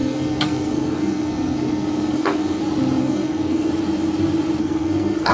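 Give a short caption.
Stir-frying in a wok over a gas flame: steady sizzling.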